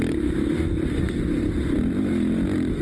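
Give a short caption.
Sidecarcross outfit's motorcycle engine running hard at race pace, revving up and down as it is driven around the dirt track.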